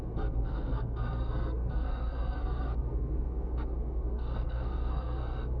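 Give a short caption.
Inside a moving car.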